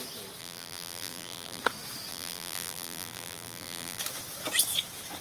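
Dry leaf litter rustling and crackling as macaques move over it. A sharp click comes about one and a half seconds in, and near the end a flurry of clicks and a short, high, rising chirp.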